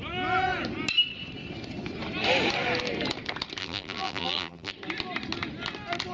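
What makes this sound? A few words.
baseball bat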